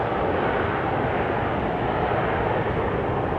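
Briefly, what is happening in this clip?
British Airways Boeing 747-400's four Rolls-Royce RB211 turbofans at takeoff thrust: a loud, steady jet roar as the aircraft lifts off and climbs away.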